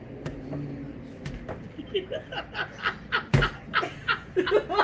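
Sharp clicks of playing cards being slapped down and passed on a table, then from about two seconds in a person laughs hard in quick repeated bursts, with one more card slap in the middle of the laughter.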